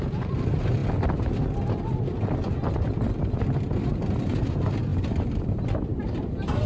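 Bobsled roller coaster car running down its trough: a heavy rolling rumble with rattling clatter, and wind blowing over the microphone.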